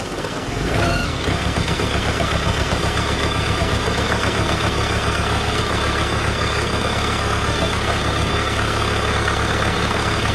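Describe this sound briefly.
John Deere compact tractor's diesel engine starting on its first try after being hydrolocked with oil.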